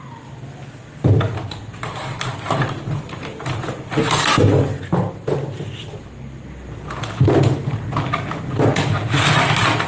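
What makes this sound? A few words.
wire handling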